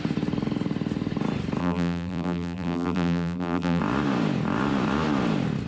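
TVS Apache RR310's single-cylinder engine running through an aftermarket Akrapovic-style slip-on exhaust with a dB killer fitted, idling at first, then blipped up and back down several times in quick succession, settling again near the end.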